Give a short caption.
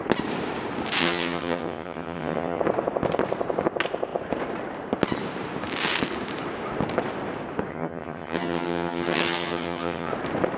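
New Year fireworks and firecrackers going off all over a city at once: a dense, unbroken crackle of bangs and pops.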